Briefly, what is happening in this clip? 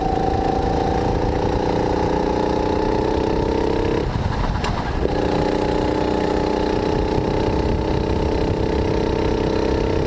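Onboard sound of a 270cc, 9 hp kart engine, a single-cylinder four-stroke, running hard. Its pitch climbs slowly along the straights and drops away when the throttle is lifted for corners.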